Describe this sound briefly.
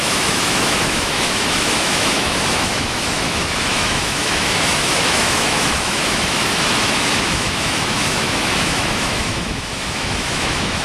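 Storm-driven lake waves crashing and surging onto a shallow beach, with strong wind buffeting the microphone.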